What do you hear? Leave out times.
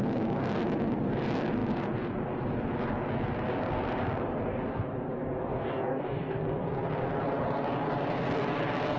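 An F-22 Raptor's twin Pratt & Whitney F119 turbofans in flight: a steady, loud jet roar.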